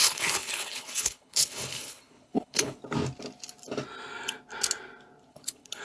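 A plastic coin bag crinkles as it is opened. Then bimetallic £2 coins clink in sharp, scattered clicks as they are tipped out and handled one by one.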